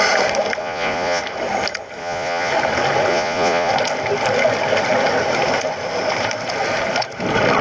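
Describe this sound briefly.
Underwater water noise typical of a scuba diver filming: a steady bubbly gurgle and hiss, swelling into louder bubbling a few times, as from exhaled regulator bubbles.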